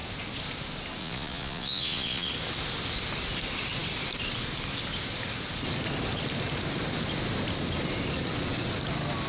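Steady outdoor rushing noise with a short high chirp about two seconds in; the noise steps up louder and deeper about six seconds in.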